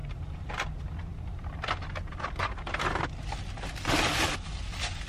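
Plastic shopping bags crinkling and rustling as they are loaded onto a car seat, with several short knocks and bumps. The loudest rustle comes a little past three and a half seconds in, and a sharp knock comes near the end.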